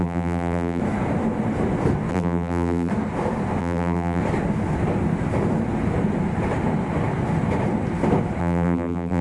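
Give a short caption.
Meitetsu 1000/1200 series electric train running, heard from inside motor car Mo 1414. A steady rumble of traction motors and wheels with wheels clattering over the rail joints.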